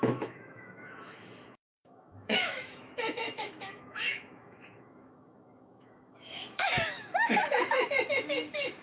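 Toddler laughing in short bursts, with a longer peal of quick repeated laughs starting suddenly about six and a half seconds in.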